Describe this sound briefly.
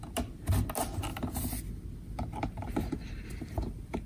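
Pliers gripping and tugging at the pleated paper filter media packed tight inside an aluminium fuel-filter housing: irregular scratches and small metal clicks.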